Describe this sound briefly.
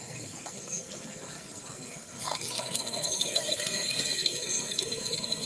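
A thin stream of water pouring into crab curry in a clay pot, adding the water for the gravy.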